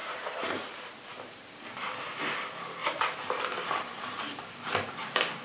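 Nylon holster being handled: the fabric and its strap rubbing and rustling under the fingers, with two sharp clicks a half-second apart about four and a half seconds in.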